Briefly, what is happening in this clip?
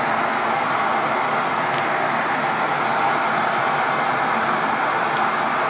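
Two MAP-gas torches burning with a steady hiss as they fire into a small gold-melting furnace, the gold just starting to melt.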